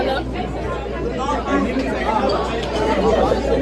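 Chatter of several young people talking at once, overlapping voices with no single clear speaker.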